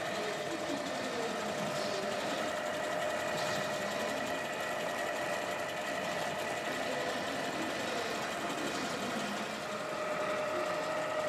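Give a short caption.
Hand-built scale model threshing machine running off a belt from a small compressed-air model engine: a steady, rapid mechanical clatter of belts, pulleys and moving parts.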